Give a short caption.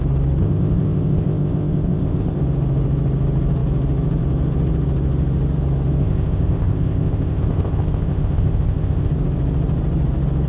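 Helicopter in flight: steady loud engine and rotor noise with a strong constant low hum.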